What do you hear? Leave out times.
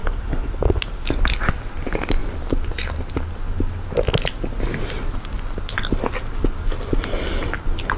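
Close-miked chewing and wet mouth clicks of a person eating soft, sticky chocolate lava cake with a jam filling: irregular short clicks throughout.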